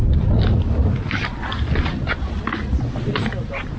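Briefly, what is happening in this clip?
Wind buffeting the microphone in uneven gusts, with footsteps and scattered light clicks on a stone path.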